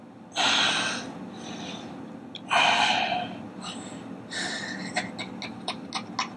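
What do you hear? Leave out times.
A man's forceful breathing, sharp exhalations and gasps in about five loud bursts, as he strains to hold flexed bodybuilding poses.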